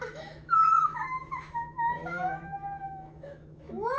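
A young child's voice: a laugh, then drawn-out, wavering wordless vocalizing in high tones, loudest about a second in.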